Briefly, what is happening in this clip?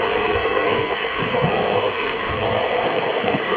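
CB transceiver in upper sideband on 27.595 MHz, its speaker putting out a steady hiss of band noise with faint steady tones through it and no voice answering the call.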